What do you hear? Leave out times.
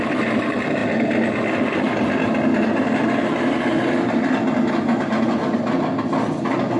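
Engine sound from an RC car's built-in audio system, played through its onboard speaker and running steadily.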